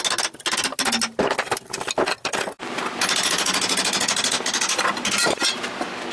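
Thin steel canister sheet being bent and scraped by hand as it is peeled off a pressed, forge-welded billet clamped in a vise: metal-on-metal scraping and dense rapid clicking in several strokes, with a longer steady stretch past the middle.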